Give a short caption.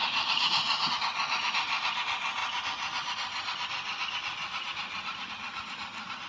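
HO-scale model train running past on the layout's track.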